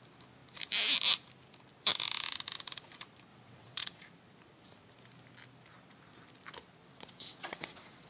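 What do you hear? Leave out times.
Small plastic clicks and handling noise from fitting zip ties around an RC truck's shocks.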